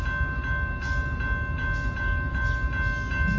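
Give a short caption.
Diesel freight locomotives pulling hopper cars.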